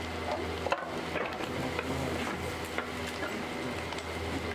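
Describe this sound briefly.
A steady workshop hum with a faint high tone.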